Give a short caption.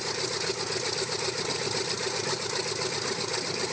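Vought F4U Corsair's Pratt & Whitney R-2800 eighteen-cylinder radial engine idling steadily, loud and even, with the propeller turning.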